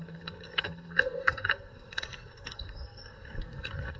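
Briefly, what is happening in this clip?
Bicycle being ridden: parts rattling and clicking irregularly over bumps, under a steady faint hum.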